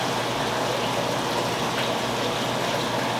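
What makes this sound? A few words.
running water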